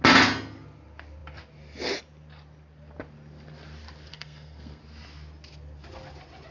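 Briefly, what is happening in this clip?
Handling knocks and rustles.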